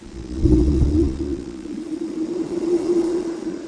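A low ambient drone fades in from silence. A deep rumble swells about half a second in and eases by the middle, over a steady low hum that carries on.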